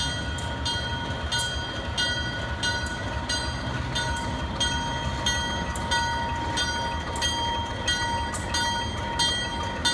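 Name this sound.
train bell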